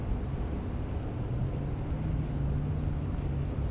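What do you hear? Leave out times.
Wind buffeting a chest-mounted GoPro Hero 9's microphone on a moving bicycle, a steady low rush.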